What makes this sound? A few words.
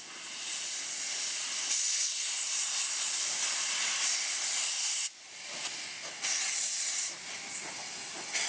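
steam locomotive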